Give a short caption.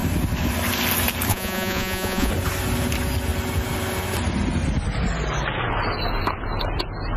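A car engine running low and steady while the tyre rolls over and crushes a watermelon.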